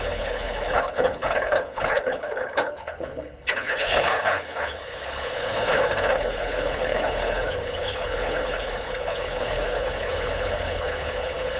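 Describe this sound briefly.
Race car engine idling steadily, heard from inside the caged cockpit.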